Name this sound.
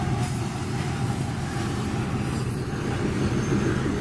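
freight train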